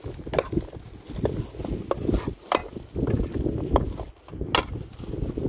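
Metal spoon stirring a pot on an open wood fire, giving irregular sharp clinks and knocks, about a dozen, over a steady low rumble.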